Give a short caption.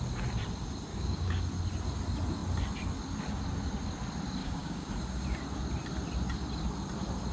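Insects trilling in a steady high chorus over a low outdoor rumble, with a few faint ticks.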